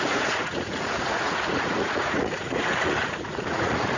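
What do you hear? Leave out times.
Steady wind rushing over the microphone mixed with the hiss and scrape of skis sliding on packed snow as the camera moves downhill.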